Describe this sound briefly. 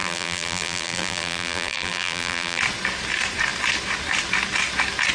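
Onion, leek and sliced chicken-breast sausage sizzling in a frying pan as they are stir-fried with a spatula, with the spatula scraping over the pan.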